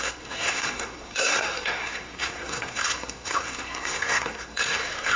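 Metal tongs clinking and scraping against a glass mixing bowl while tossing sliced sweet potatoes in a creamy mixture: irregular clicks and knocks, the loudest about a second in.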